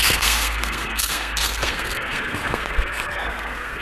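Steady hiss with faint rustling and a few small clicks, two of them close together near the three-second mark.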